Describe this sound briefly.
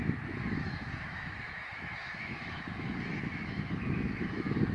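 Wind buffeting the microphone in gusts, with a steady background of distant birds calling.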